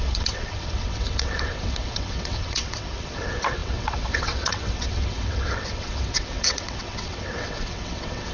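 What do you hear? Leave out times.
A dozen or so faint, scattered metallic clicks and ticks as valve keepers and a magnetic pick tool touch a valve spring retainer and a spring compressor tool on a cylinder head. A low hum runs underneath.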